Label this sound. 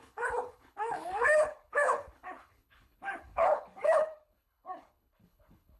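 dog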